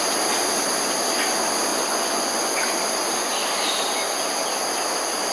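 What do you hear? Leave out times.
Insects calling steadily in several high, unbroken tones over a broad background hum.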